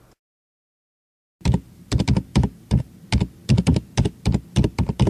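Typing on a computer keyboard: an irregular run of quick keystrokes, several a second, starting after about a second and a half of silence.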